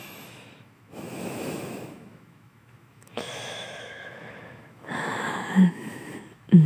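A voice actor breathing and sighing drowsily: several long breathy exhales, then two short low grunts near the end.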